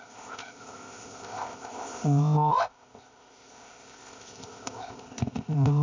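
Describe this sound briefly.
Canada goose calling.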